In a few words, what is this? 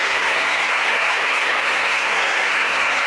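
applause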